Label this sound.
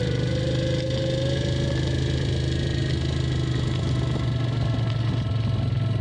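buggy engine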